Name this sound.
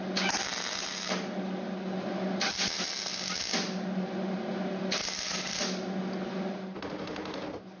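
MIG welder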